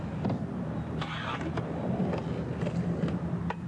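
Skateboard wheels rolling on a vert ramp, a steady low rumble, with several sharp clacks of the board hitting the ramp and coping.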